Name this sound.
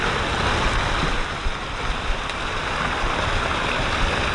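rushing water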